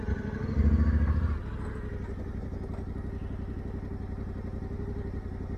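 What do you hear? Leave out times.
Motorcycle engine running at a steady speed while riding.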